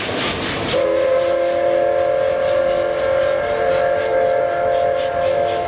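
Thomas-liveried steam locomotive (JNR Class C11 tank engine) chuffing steadily at about four beats a second as it hauls coaches. About half a second in it sounds a long steam whistle of several tones together, held for about five seconds, with the chuffing carrying on underneath.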